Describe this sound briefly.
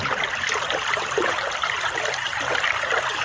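Small woodland creek running over rocks, a steady rush and splash of water.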